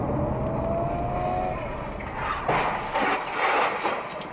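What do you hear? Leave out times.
Steady road and engine drone inside a car.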